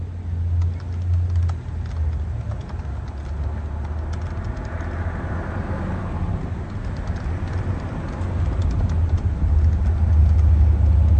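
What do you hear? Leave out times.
Road traffic going by.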